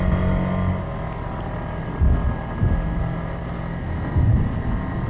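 Motorcycle engine running while riding, with wind rumble on a rider-mounted action camera's microphone. A steady engine hum drops away about half a second in, leaving road and wind noise with two brief low gusts.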